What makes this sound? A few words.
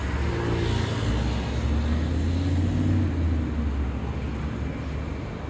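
traffic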